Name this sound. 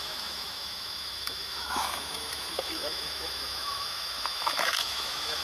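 insects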